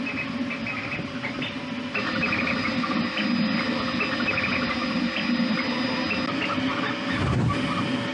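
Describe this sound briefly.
Two Trees SK1 CoreXY 3D printer printing at high speed.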